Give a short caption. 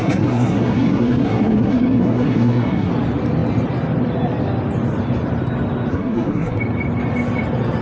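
Outdoor city street ambience: a steady wash of noise with faint distant voices.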